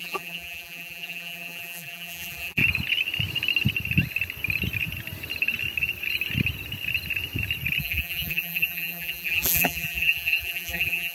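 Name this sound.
air rifle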